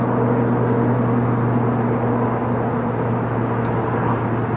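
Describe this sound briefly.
A steady low mechanical drone, like an engine running at a distance.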